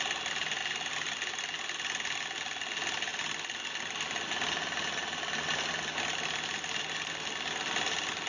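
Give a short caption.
Cut-open TB43 brush-cutter engine being spun fast, its piston running up and down in the sectioned cylinder with a loud, fast mechanical clatter.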